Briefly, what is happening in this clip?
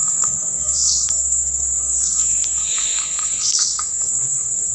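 A steady high-pitched insect drone, such as crickets, runs throughout.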